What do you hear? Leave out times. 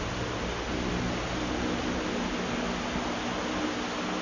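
Steady hiss and low hum of air conditioning and ventilation in a basement room.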